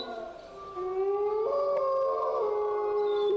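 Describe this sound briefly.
Dogs howling, loud: several drawn-out howls overlap and slide down in pitch.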